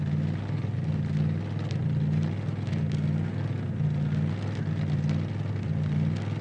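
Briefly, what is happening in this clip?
Film projector running: a steady motor hum with an even, regular low pulse and faint crackle, unchanged throughout.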